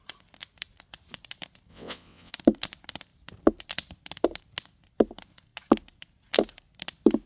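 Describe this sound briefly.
Wood crackling and popping in a newly lit campfire: many sharp, irregular cracks and snaps.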